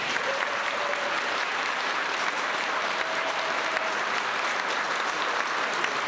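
A large seated audience applauding, steady dense clapping that carries on without a break.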